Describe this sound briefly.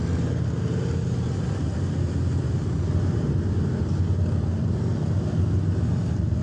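Procession of cruiser motorcycles riding past one after another, their engines running in a loud, steady, overlapping drone, with a motorhome and cars passing among them.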